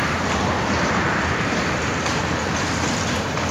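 Long diesel-hauled freight train of covered wagons rolling slowly around a curve: a steady rumble of steel wheels on rail, with a few faint clicks.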